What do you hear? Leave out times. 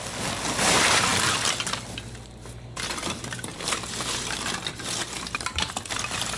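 Lumps of hardwood charcoal clinking and clattering against each other as they are piled onto a grill's ash bed.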